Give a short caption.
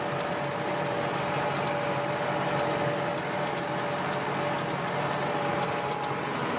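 Massey Ferguson 168 tractor's four-cylinder diesel engine running under load while a McCormick International small square baler works behind it, its pickup and plunger clattering in a fast, continuous mechanical rattle.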